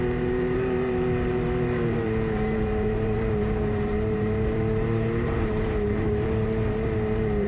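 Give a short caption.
A vehicle engine running at a steady speed.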